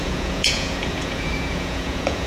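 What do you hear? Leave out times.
About ten light, irregular clinks of a metal fork and spoon against a ceramic bowl and a metal pot as rice is served, over a faint steady background hum.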